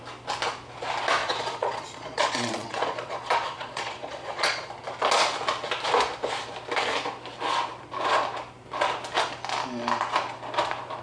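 Cardboard box flap and clear plastic packaging insert crinkling and crackling in a string of sharp handling noises as a Funko Pop vinyl figure is pulled out of its box and plastic tray.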